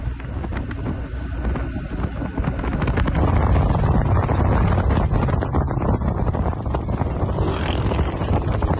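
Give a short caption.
Motorcycle engine running under way.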